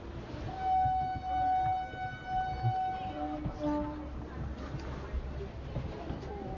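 A train horn sounds one long steady note for about two and a half seconds, followed by a short lower note, heard from inside a crowded train carriage over a low rumble.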